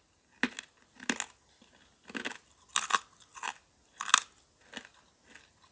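Someone biting and chewing crisp cardamom sugar biscuit snacks: a string of irregular sharp crunches about every half second, dying away near the end.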